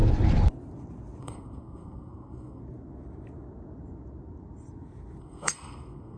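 A golf driver strikes a teed golf ball once, a single sharp click about five and a half seconds in, over low steady outdoor background noise. It opens with a moment of golf-cart ride noise before that drops away.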